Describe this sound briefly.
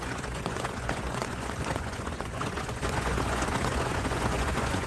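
Rain falling on an umbrella: a steady, dense patter of drops on the fabric.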